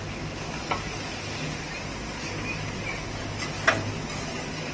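Marinated chicken pieces sizzling as they deep-fry in oil in an aluminium kadai, over a steady low hum. A metal slotted spoon clinks against the pan twice, about half a second in and more loudly about three and a half seconds in.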